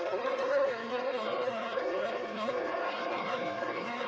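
Steady, unbroken machinery hum with a constant pitched tone over a low rumble, as from a ship's engines.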